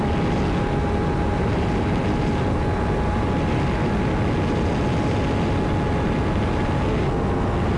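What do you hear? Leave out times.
Sport motorcycle running flat out at a steady high speed, its engine holding an even drone under a broad rush of wind noise.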